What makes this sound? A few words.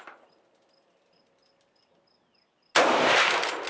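rifle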